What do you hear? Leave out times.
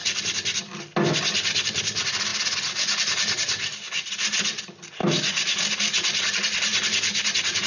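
Coarse 60-grit sandpaper rubbed in quick, even strokes on the rusty metal of a VW Polo's rear drum brake, roughening the braking surface for better grip. The sanding comes in three long runs, each broken by a brief pause and a knock.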